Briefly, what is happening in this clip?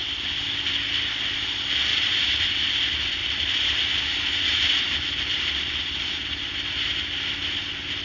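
Honda VTR1000's V-twin engine running at a steady road speed, heard as a pulsing low note under steady wind and road noise.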